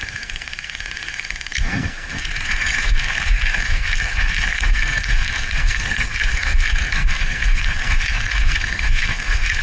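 Baitcasting reel on a jet ski: fine rapid ticking as the handle turns, then a sharp click about one and a half seconds in, after which a steadier whir with scattered ticks runs as line pays out. Under it, wind and small waves make an uneven low rumble against the hull.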